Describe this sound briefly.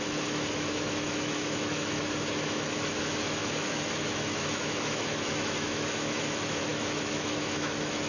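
Heavy equipment engine running steadily at constant speed, a loud even drone with a strong hum that does not change.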